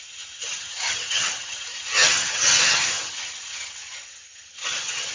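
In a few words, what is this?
frying pan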